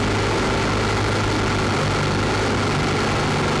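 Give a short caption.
Royal Enfield Bullet 500's single-cylinder engine running under way, its pitch stepping up and down several times with throttle changes, under a constant rush of wind and road noise.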